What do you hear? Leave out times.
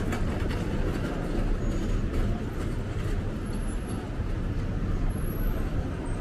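Busy street ambience: a steady low traffic rumble under indistinct chatter of passers-by.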